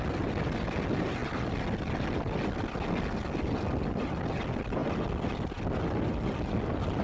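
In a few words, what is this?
steam locomotive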